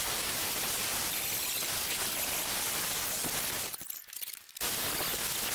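Angle grinder with a cutoff wheel cutting through heavy-duty steel C-channel bracket, a loud steady grinding screech. It starts a fraction of half a second in, breaks off for under a second about three and a half seconds in, then cuts again.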